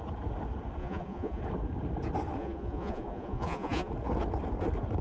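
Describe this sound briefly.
Wind rumbling on the microphone aboard a sailboat under way, with a steady wash of water noise.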